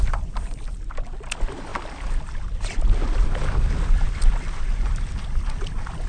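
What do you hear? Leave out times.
Wind buffeting the microphone, a steady low rumble, over water sloshing around a stand-up paddleboard as it is paddled across choppy water, with scattered light knocks and clicks.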